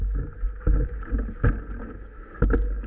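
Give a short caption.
Wind rushing over the microphone of a camera on a moving mountain bike, with many sharp rattles and knocks from the bike jolting over a rough dirt track.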